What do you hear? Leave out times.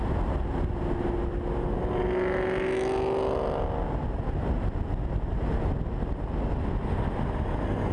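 Wind rushing over an open convertible at highway speed, over steady engine and tyre noise.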